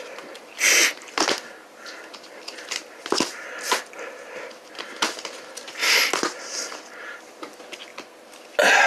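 Vinyl LP record jackets, some in shrink-wrap and plastic sleeves, being handled and flipped through one after another: short sliding hisses of cardboard and plastic, with a few sharp clicks as the jacket edges knock together.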